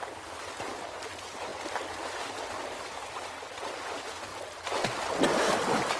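Water splashing from two swimmers racing front crawl in a pool. About five seconds in it grows louder, with breathy gasps as they finish.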